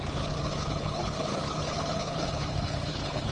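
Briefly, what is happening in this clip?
A homemade circular sawmill runs steadily, its engine humming low under the spinning blade. A higher-pitched cutting sound comes and goes in several long stretches as the blade rips through the log.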